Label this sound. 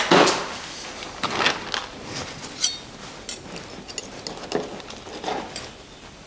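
cutlery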